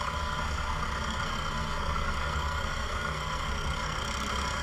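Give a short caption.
Cessna 172 Skyhawk's piston engine idling steadily with the propeller turning as the plane rolls out and slows after landing.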